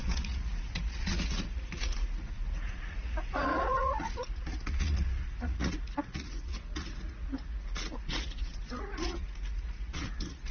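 Backyard hens clucking now and then while they peck at a head of cabbage, with many quick sharp clicks from beaks striking and tearing the leaves.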